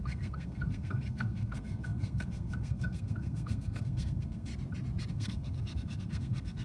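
Plastic vinyl-application squeegee rubbed firmly back and forth over decal transfer tape on a laptop's palm rest: a steady run of rubbing strokes, about three a second.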